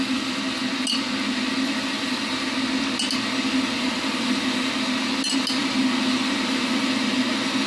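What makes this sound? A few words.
spoon and pan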